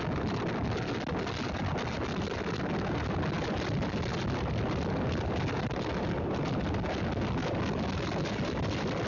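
Loud, steady rush of wind buffeting the microphone over the rumble of a train running at high speed.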